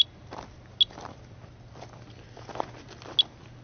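Handheld Monitor 4 Geiger counter clicking out single counts: three sharp, high-pitched chirps spaced irregularly, a low count rate with the needle near zero, typical of background radiation. Footsteps crunch on wood-chip mulch between the clicks.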